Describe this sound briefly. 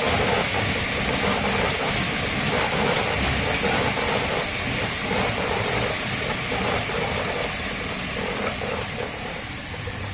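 Dog treadmill rattling and rumbling under a dog running on it, its belt and roller driven by a fast, steady beat of paw strikes.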